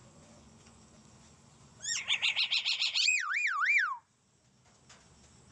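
Common hill myna calling: about one and a half seconds in, a rapid run of about eight sharp, ringing notes, then two swooping whistles that rise and fall before stopping suddenly.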